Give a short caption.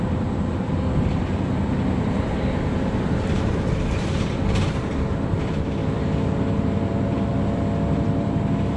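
Inside the cabin of a 2007 New Flyer D60LFR articulated bus under way: its Cummins ISM diesel and Allison B500R six-speed automatic transmission run at a steady speed, giving a steady drone with a few held tones.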